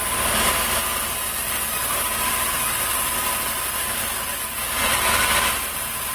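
Sawmill machinery running steadily, a constant engine-like hum with a steady high whine, briefly louder about five seconds in.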